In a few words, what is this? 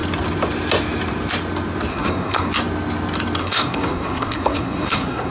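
printer parts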